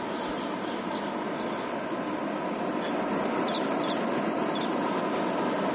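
Rain floodwater rushing and pouring across a flooded field: a steady noise that swells a little about three and a half seconds in, with a few faint high chirps over it.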